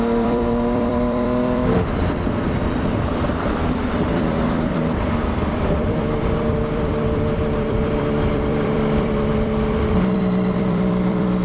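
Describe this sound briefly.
A Yamaha MT-09's three-cylinder engine running through a replica Akrapovic exhaust while the bike is ridden.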